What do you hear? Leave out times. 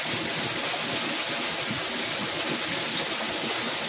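Partly frozen waterfall, its water still pouring down behind and through the ice curtain in a steady, even rush.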